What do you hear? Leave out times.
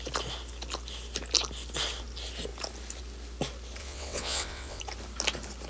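Boston Terrier mother licking and chewing at her newborn puppy, a run of irregular wet smacks and clicks, over a steady low hum.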